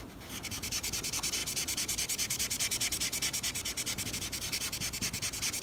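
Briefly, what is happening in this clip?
Felt-tip marker rubbed quickly back and forth on paper while colouring in a square: a steady scratchy rasp of rapid strokes, broken by a few short pauses.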